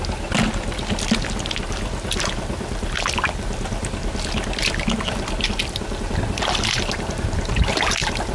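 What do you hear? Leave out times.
Hands and bare feet splashing and squelching in shallow muddy water.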